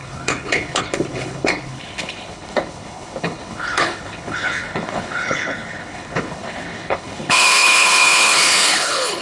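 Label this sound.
cordless drill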